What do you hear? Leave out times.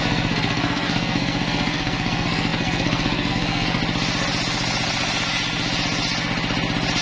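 Home-built circular sawmill running steadily, its big blade ripping lengthwise through timber. A constant machine hum sits under the cutting noise, which grows brighter and eases off several times as the wood is fed through.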